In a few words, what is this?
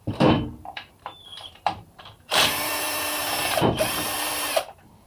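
drill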